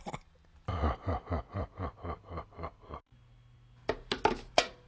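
A dubbed voice laughing in quick repeated syllables, cut off suddenly about three seconds in. About a second later, sharp percussion hits begin a drumbeat.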